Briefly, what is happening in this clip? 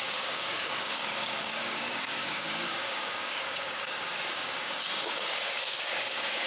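Food stir-fried in a wok over a big flame: a loud, steady sizzling hiss, with the metal spatula scraping and clanking against the wok.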